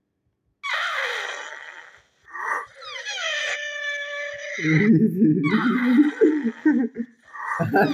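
A person blowing their nose loudly and wetly, honking into a cloth in several long goes. It starts about half a second in, and the later goes are lower and rougher.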